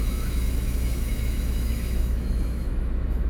Pingxi District, New Taipei City - Inside the train